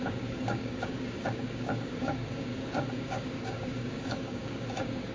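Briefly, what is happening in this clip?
Garlic being chopped with a large kitchen knife on a wooden cutting board: rapid, uneven knocks of the blade through the cloves onto the board, over a steady low hum.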